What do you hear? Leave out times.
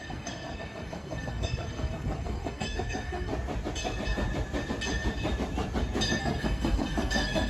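Narrow-gauge steam locomotive No. 14 and its passenger cars rolling slowly into the station: a low rumble with wheels clicking over the rail joints.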